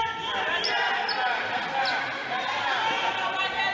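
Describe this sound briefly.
A basketball bouncing on a hardwood gym floor during play, with players' running footsteps, echoing in a large gym.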